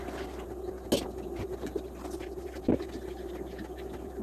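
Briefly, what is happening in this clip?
Scattered knocks and clinks of kitchen utensils: a small pot and a strainer being handled and tapped on a counter, with a wooden spoon working juice pulp through the strainer.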